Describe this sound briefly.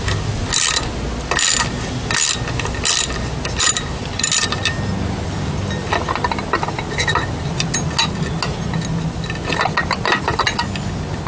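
Socket ratchet clicking in repeated strokes with short pauses as a bolt above the propeller on a Mercury 50 hp outboard's lower unit is backed out. A low steady hum joins in during the latter part.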